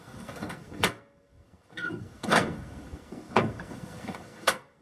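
A run of sharp metal clanks and knocks, about six, spaced irregularly, from steel mower frame and linkage parts being handled.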